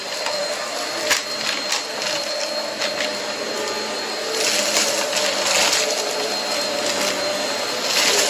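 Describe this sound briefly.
Vacuum cleaner running steadily over a rug, its motor hum wavering and dipping now and then, with many sharp crackles of crunchy dirt being sucked up.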